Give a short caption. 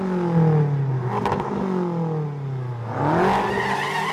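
Car engine revving hard: two quick revs that rise and fall.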